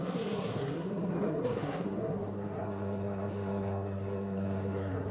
Carkeek Park
Tiny wavelets brush the shore as the sun sets on a calm December day at this waterfront park.
Major elements:
* Wavelets
* Mallards and seagulls
* Beachcombers
* Seaplanes
* Alas, no Burlington-Northern train (which runs along the waterfront)